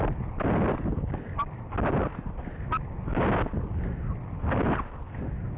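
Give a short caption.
Wind rushing over the microphone of a moving inline skater, together with skate wheels rumbling on asphalt.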